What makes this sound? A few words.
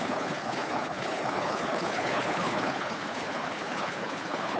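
stream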